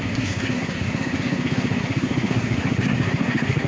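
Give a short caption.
Motorcycle engine idling steadily with an even low pulse.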